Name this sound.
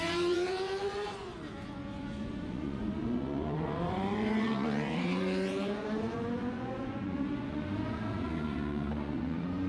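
motorcycle engine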